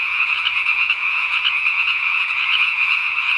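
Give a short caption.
A dense chorus of frogs calling steadily, many voices blended into one unbroken trill with no pauses.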